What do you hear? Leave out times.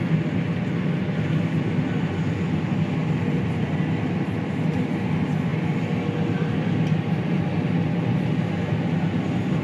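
Combine harvester running steadily while harvesting corn with its unloading auger engaged, a constant machinery drone heard from inside the cab.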